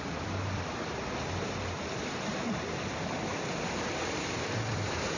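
Steady rush of river water along the hull of a moving boat, with wind buffeting the microphone.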